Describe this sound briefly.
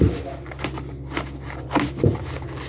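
Handling of a picture book at close range.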